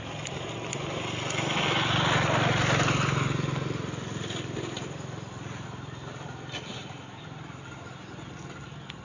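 A motor vehicle passes, its engine noise swelling to a peak about two and a half seconds in and then fading over several seconds, above a steady low hum.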